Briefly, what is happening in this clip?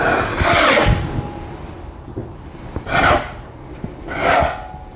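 Metal putty knife scraping along a freshly filled seam at the tub edge of foam backer board.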